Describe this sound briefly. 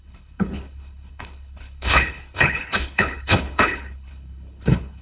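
Kitchen knife chopping iceberg lettuce on a wooden chopping board: quick runs of chops with short pauses between.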